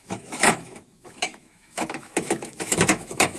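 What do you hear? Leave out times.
New steel feeder chain of a Bharat combine harvester being worked onto the feeder drum sprocket: irregular metallic clanks and rattles of chain links and slats against the steel feeder housing.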